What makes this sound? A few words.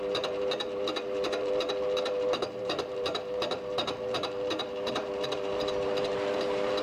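fly cutter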